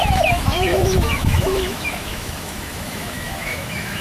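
Birds calling, short curving calls and chirps mostly in the first half, over a low rumbling noise that dies away after about a second and a half.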